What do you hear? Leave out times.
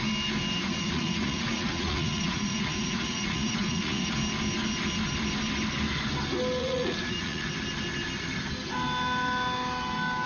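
MD-6C large-format FDM 3D printer running a print: steady machine noise from its stepper motors and fans, with tones that change as the print head moves.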